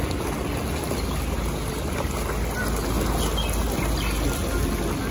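Shallow pool water trickling and lapping in a steady wash, over a low steady rumble, with a few faint chirps.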